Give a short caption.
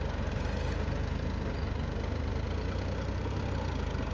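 Sonalika Worldtrac 60 RX tractor's diesel engine running steadily while it drives a rotary tiller through a flooded paddy field.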